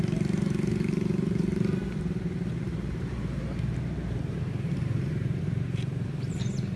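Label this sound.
engine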